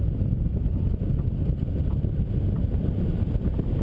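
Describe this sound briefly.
Rushing air of a hang glider in flight buffeting the microphone: a steady, low rumble of wind noise.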